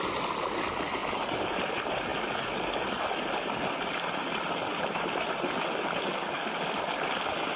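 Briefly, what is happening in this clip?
Water gushing steadily from a pipe outlet and splashing onto a pond's surface.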